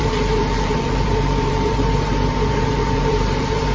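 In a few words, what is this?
machine hum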